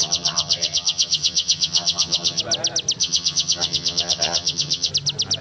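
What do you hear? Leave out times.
Small songbird singing a continuous, very even trill: a rapid run of high, clicking notes that never breaks, with fainter chirps of other birds underneath.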